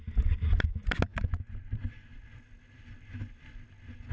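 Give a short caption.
Wind and jostling rumble on a GoPro camera strapped to a running Irish terrier, with repeated sharp knocks and rattles from the camera mount.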